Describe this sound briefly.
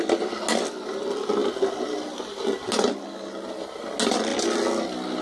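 Two metal Beyblade spinning tops whirring in a plastic stadium and clashing, with about five sharp metallic clacks.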